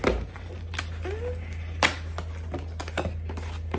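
Irregular clicks and taps of a product box and its packaging being handled and opened by hand, over a steady low hum.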